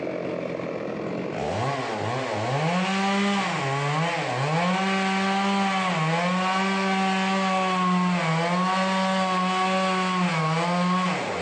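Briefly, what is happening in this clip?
Two-stroke chainsaw running at high revs as it cuts through a log. Its engine pitch sags and recovers several times as the throttle is eased and the bar loads up.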